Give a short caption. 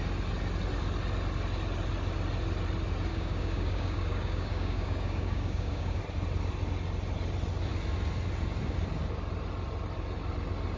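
Steady low outdoor rumble of vehicle noise.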